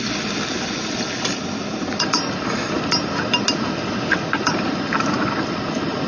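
Stock pouring through a stainless mesh strainer into a pot of vegetables, then a wooden spoon stirring the wet mix, with a few light knocks against the pot.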